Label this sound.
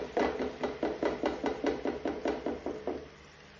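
stirring pot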